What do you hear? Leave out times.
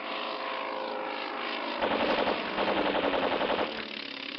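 Propeller aircraft engine drone, fading in and sweeping up and down in pitch, with rapid machine-gun fire in two long bursts.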